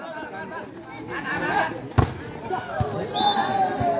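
Spectators chattering and calling out around a volleyball rally. A single sharp smack of the volleyball is heard about two seconds in, then a softer knock about a second later.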